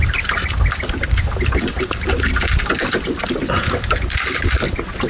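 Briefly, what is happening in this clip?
Hard plastic fishing lures clicking and rattling against each other and against a clear plastic tackle box as they are picked through, in irregular bursts of small clicks.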